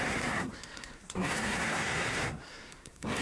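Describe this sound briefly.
Wood fire crackling in a metal fire pit, with scattered sharp pops and clicks.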